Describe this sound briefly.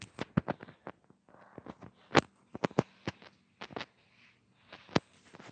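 Irregular knocks, clicks and rubbing of a phone being handled and moved about close to its microphone, about a dozen sharp knocks in all.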